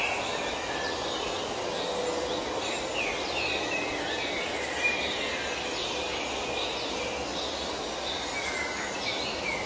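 Nature ambience: many birds chirping and calling in short, scattered phrases over a steady background hiss.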